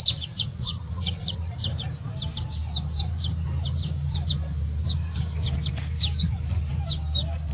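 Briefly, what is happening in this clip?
Baby chicks peeping.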